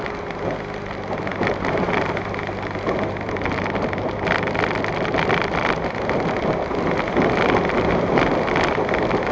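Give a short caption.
Car driving slowly over a rough, rutted dirt road, heard from inside the cabin: a steady low engine under tyre noise on dirt and gravel, with frequent small rattles and knocks from the bumps.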